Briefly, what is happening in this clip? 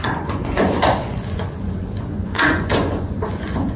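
Hand tap cutting threads in a metal cart frame hole, turned with a ratcheting tap wrench: a few faint scraping creaks and clicks as the tap binds.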